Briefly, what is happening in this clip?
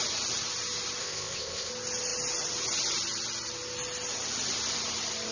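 A vacuum cleaner running on shag carpet.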